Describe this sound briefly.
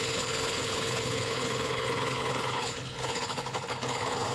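Milwaukee MX Fuel 72V cordless breaker (electric jackhammer) chiselling into concrete with rapid, evenly spaced blows.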